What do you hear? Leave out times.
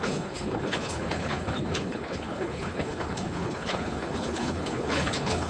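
Taipingshan forest railway 'bong bong' train running steadily along its narrow-gauge track, heard from on board.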